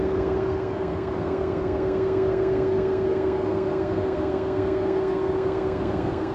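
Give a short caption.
Steady hum and whir of a standing EF81 electric locomotive's auxiliary machinery, with one held mid-pitched tone throughout.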